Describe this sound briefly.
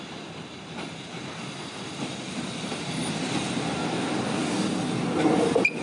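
A pair of JR EF65 electric locomotives.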